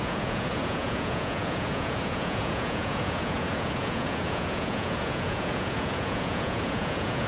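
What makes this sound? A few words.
waterfall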